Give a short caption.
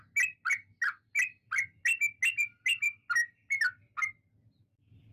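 Yellow-vented bulbul (trucuk) singing in long runs of rapid chattering notes.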